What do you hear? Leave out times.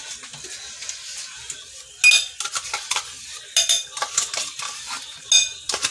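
Metal spoon scraping yogurt out of its pouch and clinking against a glass mixing bowl of egg batter, with several sharp ringing clinks spread through the stretch.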